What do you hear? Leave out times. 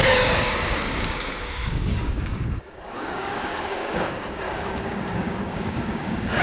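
Traxxas X-Maxx electric RC monster truck driving fast on a gravel road: tyres crunching and throwing gravel, with its motor running.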